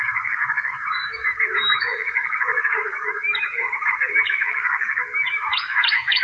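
A dense frog chorus of continuous massed croaking and trilling, with a common nightingale singing over it: a few short high whistles, then a run of rapid repeated notes about five and a half seconds in.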